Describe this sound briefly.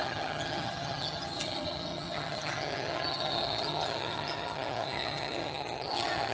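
Basketball game on a hardwood gym court: a ball bouncing again and again, with indistinct shouts and chatter from players and the bench, echoing in the large hall.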